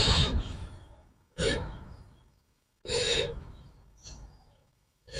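A man puffing breath out through his mouth four times, faintly, the last puff the longest, as he eats food that is still hot.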